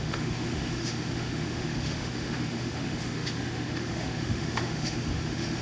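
Steady low hum with a few faint scattered ticks.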